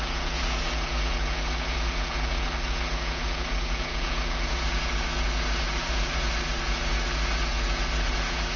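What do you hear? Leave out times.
Ski boat's outboard motor running steadily at towing speed, heard from on board the boat, with an even hiss of wind and rushing wake over it.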